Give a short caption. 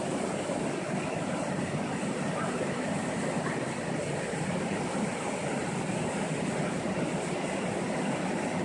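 Automatic rollover car wash at work: rotating brushes scrubbing a car under water spray, a steady wash noise throughout.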